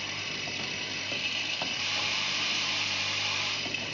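Twin-spindle automatic machine running as it machines a row of bronze bearing bushings. It makes a steady low hum and high hiss, with a few light mechanical clicks.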